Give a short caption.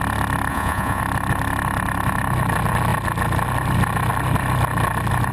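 Engine of a radio-controlled scale Piper Cub tow plane: a few short, irregular noises.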